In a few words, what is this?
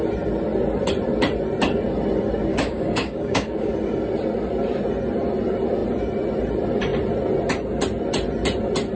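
forging hammer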